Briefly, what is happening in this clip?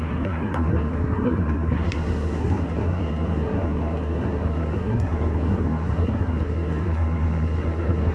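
Steady road noise inside a car's cabin as it drives along a highway: a low drone with a faint steady hum above it and a few faint ticks.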